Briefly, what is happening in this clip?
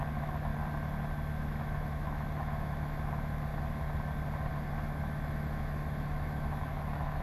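Czech Sport Aircraft PS-28 Cruiser's Rotax 912 engine and propeller running at a steady power setting, a constant drone that holds one pitch.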